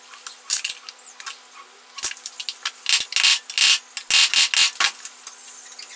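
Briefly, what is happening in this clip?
Small plastic and metal parts of a cordless drill's gearbox clicking and rattling as they are handled and fitted together by hand.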